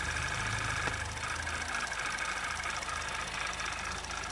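Audi 2.0 TFSI four-cylinder engine idling with a low rapping noise that takes on a pulsing sweep as the oil filler cap is screwed back on. The owner takes the noise most likely for a noisy vacuum pump, which vents into the crankcase, and suspects the high-pressure fuel pump's roller tappet as another possibility.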